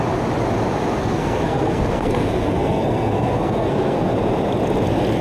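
Creek water rushing steadily over shallow rapids.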